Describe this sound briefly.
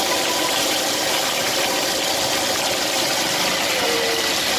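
Deep-frying in a wok: battered pieces and drizzled batter sizzling in hot oil as the batter crisps into crumbs.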